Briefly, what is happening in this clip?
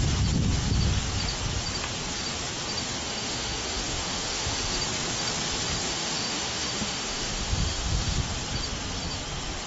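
Outdoor field ambience: a steady hiss with a faint high chirp repeated at a steady pace, and two brief low rumbles.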